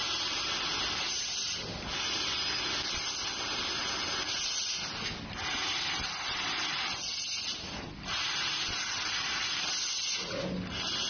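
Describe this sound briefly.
Assist gas hissing through a laser cutting head's nozzle as it cuts sheet metal.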